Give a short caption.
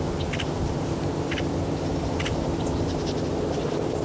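Pen drawing on a sketchbook page: faint scattered ticks.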